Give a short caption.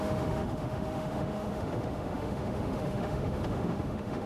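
Kayot Z201 deck boat: a high steady warning tone from the dash.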